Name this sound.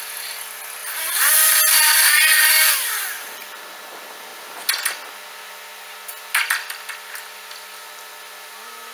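rail saw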